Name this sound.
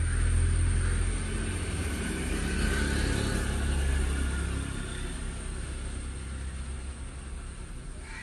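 engine, bird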